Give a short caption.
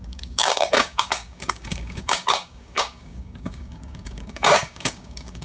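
A piece of adhesive tape being pulled off a roll and torn: a series of short, sharp rips and clicks.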